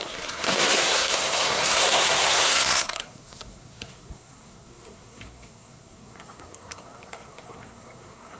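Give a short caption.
Kitchen food-preparation sounds: a few sharp clicks.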